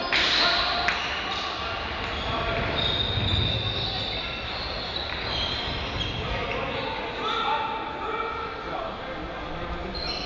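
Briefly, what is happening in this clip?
Indoor hockey play in a sports hall: scattered sharp clacks of hockey sticks striking the ball, over a background of distant players' and spectators' voices.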